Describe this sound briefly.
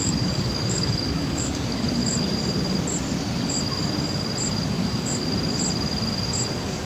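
Insects, crickets by their sound, trilling in the undergrowth.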